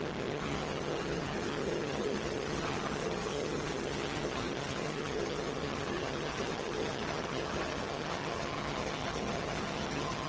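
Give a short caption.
Wind on the microphone and waves washing, with the drone of outboard engines on speedboats running past at speed.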